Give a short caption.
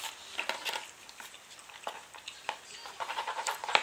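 Wooden chopsticks clicking and scraping against a plastic instant-yakisoba tray as the last noodles are shovelled into the mouth.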